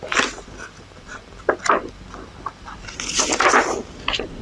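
Handling of a paperback picture book: a few faint soft clicks and one sharper tap, then a brief paper rustle about three and a half seconds in as a page is turned.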